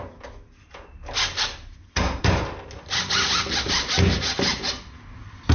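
A galvanised steel boiler wall jig being handled and scraped against a brick wall: a series of rough scraping and rubbing strokes, ending in a sharp knock near the end as the plate meets the wall.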